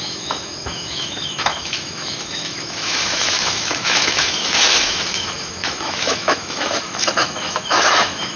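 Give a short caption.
An egrek, a long-poled palm-harvesting sickle, cutting at the stalks and frond bases of an oil palm.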